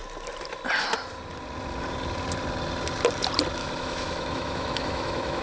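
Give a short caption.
Steady low hum of a small motor with water trickling, and a few light knocks.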